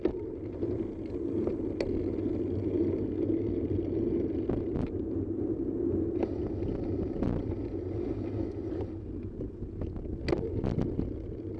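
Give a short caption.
Steady engine and road noise from a moving vehicle, heard while driving, with a few sharp clicks.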